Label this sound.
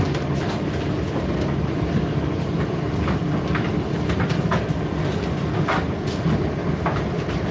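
tumble dryer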